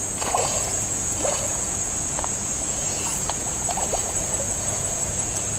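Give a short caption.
Insects buzzing in a steady high drone, with a few faint, brief splashes from a hooked bass thrashing at the surface.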